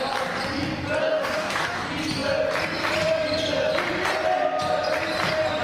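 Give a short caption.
A basketball bouncing on a hardwood court during play, with voices ringing through a large hall.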